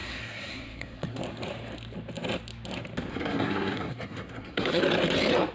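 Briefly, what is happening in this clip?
A cardboard shipping box being opened by hand and kraft honeycomb packing paper being pulled about: irregular crinkling, scraping and tearing with scattered clicks.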